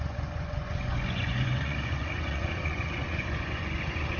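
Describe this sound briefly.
Heavy diesel engine of earthmoving machinery running steadily.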